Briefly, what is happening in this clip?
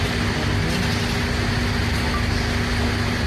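Steady mechanical hum with a constant low drone.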